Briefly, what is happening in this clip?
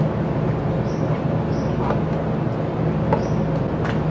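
A cardboard shipping box being opened by hand.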